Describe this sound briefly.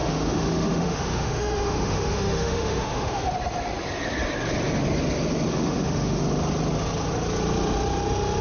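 Sodi RT8 rental kart's engine heard onboard at racing speed. The revs climb and fall over and over as the kart accelerates out of corners and lifts or brakes into the next ones.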